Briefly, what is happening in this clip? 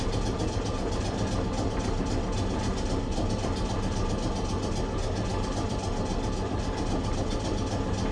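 Tosaden streetcar heard from inside the car: a steady low hum while it stands.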